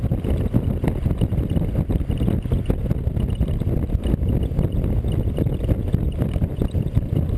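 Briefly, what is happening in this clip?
Steady engine drone and wind rush from a vehicle cruising along a road, picked up by a camera mounted on the vehicle.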